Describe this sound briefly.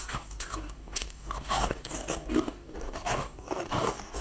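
Close-miked crunching and chewing of frozen ice pops: a dense run of crackly bites into hard ice throughout.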